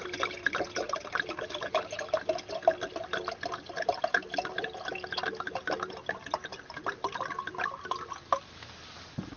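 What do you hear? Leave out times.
Liquid poured from a large stainless-steel jug into a smaller insulated bottle, in two long pours with a short pause between. The tone of the filling bottle rises slightly as it fills.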